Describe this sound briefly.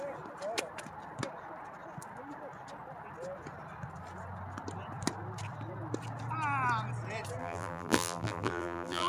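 Tennis balls popping off racket strings and bouncing on a hard court during a doubles rally: a string of sharp, separate hits.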